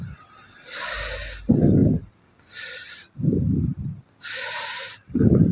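A person breathing, about four breaths in a row, each a high hiss followed by a lower, duller puff.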